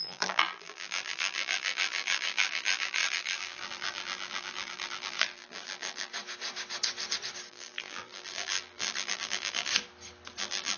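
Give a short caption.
Sandpaper rubbed back and forth by hand over a new wood end on a furniture stretcher, in quick, even strokes with a couple of short pauses.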